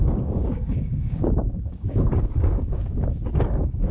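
Wind buffeting the camera's microphone, a loud, uneven low rumble that keeps gusting.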